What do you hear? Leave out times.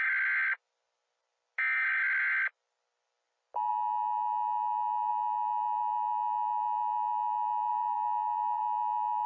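Emergency Alert System alert opening.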